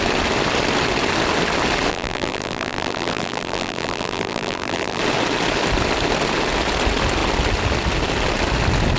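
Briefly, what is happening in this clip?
Steady rain falling: an even hiss of drops on paving, roofs and trees, with irregular low rumbling underneath.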